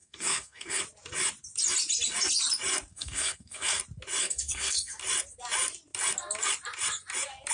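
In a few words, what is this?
metal file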